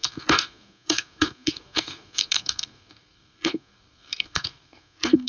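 Slow, irregular typing on a computer keyboard: single sharp key clicks a fraction of a second to a second apart, with a short pause about three seconds in.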